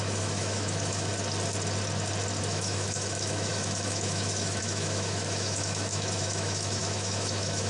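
A dough-wrapped sausage deep-frying in hot oil at about 185 °C in a frying pan: the oil sizzles steadily with fine crackling.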